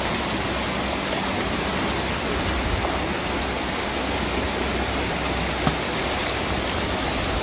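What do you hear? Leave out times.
Shallow rocky river rushing over stones in riffles, a steady loud rush of water. A few low thumps come near the two-thirds mark, and the tone of the rush changes abruptly soon after.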